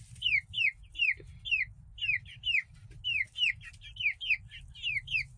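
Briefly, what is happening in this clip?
Young chickens peeping over and over.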